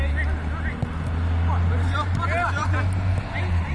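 Players' shouts and calls across a football pitch over a steady low rumble, with one sharp thud of a football being kicked about a second in.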